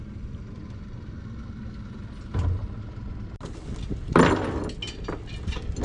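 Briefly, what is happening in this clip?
Suzuki outboard motor running steadily with a low rumble as the boat moves over calm water.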